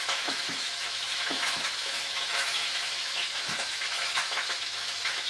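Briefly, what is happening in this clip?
Oil sizzling steadily as a wild boar leg sears in a roasting pan at mild heat.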